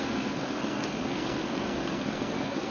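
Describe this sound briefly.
Steady roar of a gas wok burner with oil sizzling as sliced chips deep-fry in a wok.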